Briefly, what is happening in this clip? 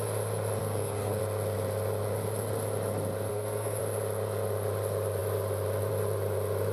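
Case IH tractor's diesel engine working steadily under load, driving a Pöttinger Jumbo loader wagon's pickup and rotor as it gathers a grass swath for silage.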